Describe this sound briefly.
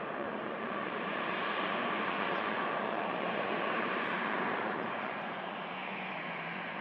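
Airbus A319 airliner's jet engines on the landing roll.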